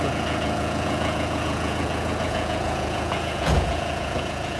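A steady low mechanical hum with one thump about three and a half seconds in, which fits a car door being shut.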